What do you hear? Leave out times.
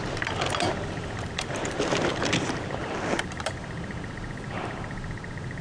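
Soft rustling and breath-like handling noise close to the microphone, with several sharp clicks.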